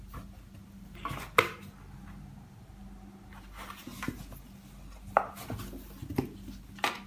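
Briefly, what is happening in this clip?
A cat and a kitten wrestling inside a cardboard box: irregular knocks, thumps and scratching of paws and bodies against the cardboard.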